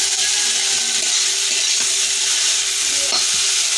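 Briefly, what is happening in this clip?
Instant noodles frying with a faint sizzle in a steel kadai, stirred with a metal spatula that clicks and scrapes against the pan now and then.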